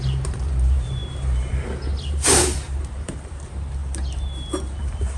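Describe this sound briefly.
Outdoor yard sounds: small birds chirping over a steady low rumble.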